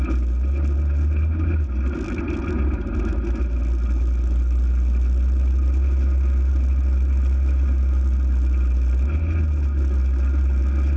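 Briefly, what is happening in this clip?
Polaris RZR 800 side-by-side's twin-cylinder engine running steadily while under way.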